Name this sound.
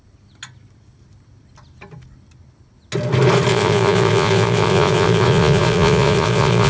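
chicken plucker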